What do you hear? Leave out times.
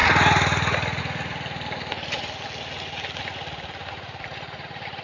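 A motor vehicle's engine passing close by on a road.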